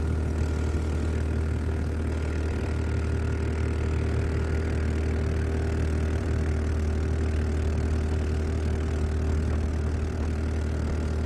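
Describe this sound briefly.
459cc Harbor Freight engine driving a 12 ft jon boat, running steadily under way with a loud, even low drone.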